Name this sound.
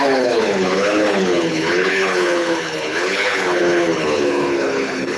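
motor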